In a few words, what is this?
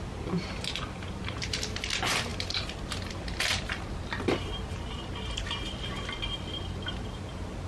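snack wrapper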